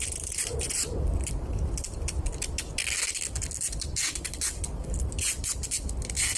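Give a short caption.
Adhesive tape pulled off the roll in quick crackling rips as it is wound around the tops of three long poles, through most of the first two-thirds. In the later part, low rumbling thumps and rustling become the loudest sound.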